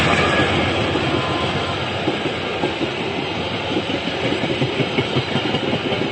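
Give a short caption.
KAI CC 206 diesel-electric locomotive passing close at speed.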